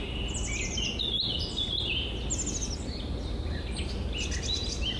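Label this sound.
birds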